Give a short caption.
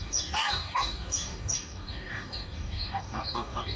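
Greylag geese honking.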